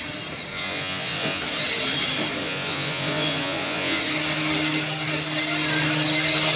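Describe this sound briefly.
Passenger train rolling along the rails with its wheels squealing: a high-pitched screech that grows louder.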